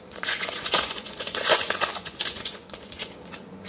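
A trading card pack's wrapper being torn open and crumpled: a dense crackling, loudest around one and a half seconds in, easing off after about three seconds.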